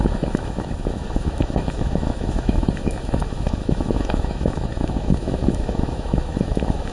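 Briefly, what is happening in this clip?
Bubbling lava ambience: a steady low rumble with thick bubbles popping at irregular moments throughout.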